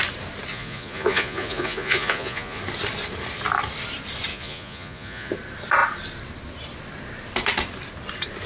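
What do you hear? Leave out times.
Hands squeezing and rubbing loose white powder around ring-shaped moulded blocks, giving soft powdery crunching and rustling. A few sharper cracks or knocks stand out.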